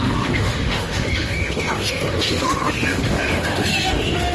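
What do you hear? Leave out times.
Many caged market birds calling at once, fowl among them: short overlapping calls and chirps scattered throughout, over a steady low rumble.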